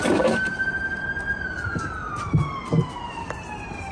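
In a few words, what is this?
shovel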